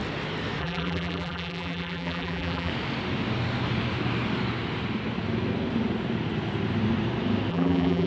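Street traffic of buses, a truck and motorbikes: heavy diesel engines running and passing close by. The deep engine rumble grows louder over the last few seconds.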